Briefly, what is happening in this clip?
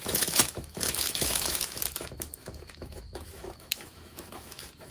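Clear plastic wrap crinkling and tearing as it is pulled off a cardboard parcel, in irregular rustles and crackles.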